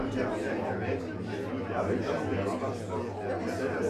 Speech > Conversation / Crowd
Mumbo Jumbo bus 1 and 2
XY, Rode, Tascam, solo-crowd, crowd, NT5, processed, FR-AV2, indoor, mixed, mumbo-jumbo